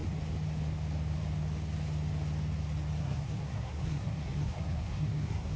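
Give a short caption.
HeyDay wakesurf tow boat's engine running at a steady towing speed, a continuous low drone over the wash of the boat's wake.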